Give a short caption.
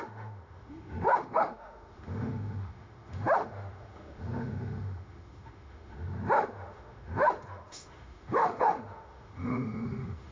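German shepherd barking in short, sharp barks.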